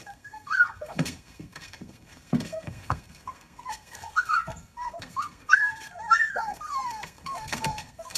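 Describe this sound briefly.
Three-week-old borzoi puppies crying: many short, high calls that bend up and down in pitch, often overlapping, with scattered light clicks.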